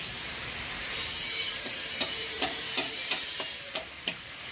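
Engine-overhaul work on a cylinder block during sleeve fitting: a steady hiss and a quick run of about seven light metallic taps, about three a second.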